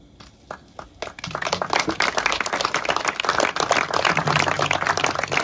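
Audience applause: a few scattered claps about half a second in, building to steady clapping from many hands a second later.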